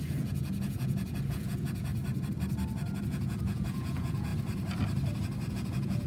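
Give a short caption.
Sienna Conté pencil scratching across toned drawing paper in quick, repeated hatching strokes as the kettle's lid is shaded, over a steady low hum.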